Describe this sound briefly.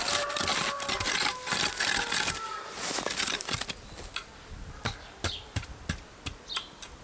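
A long-handled three-pronged garden hoe chopping and scraping into soil and grass roots, with grass being torn up, in repeated uneven strikes.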